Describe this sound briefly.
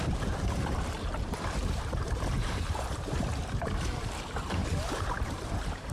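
Wind buffeting the microphone with a steady low rumble, over water splashing and lapping against a kayak's hull on choppy water.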